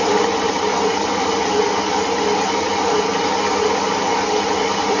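Metal-cutting bandsaw running steadily with its blade sawing through a thick solid round bar of metal: a constant hiss with a few held tones underneath.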